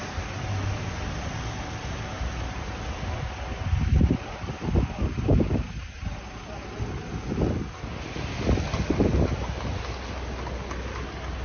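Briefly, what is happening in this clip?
Outdoor city street ambience.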